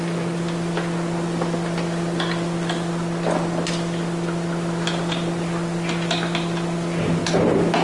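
Steady low electrical hum under scattered light clicks and taps from a signer's hands and clothing during sign language, with a louder brief rustle and knock near the end as he turns.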